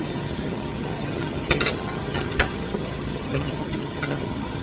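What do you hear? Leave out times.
Steady background hiss broken by a few sharp metallic clicks and taps of a screwdriver and hardware against a sheet-metal cabinet.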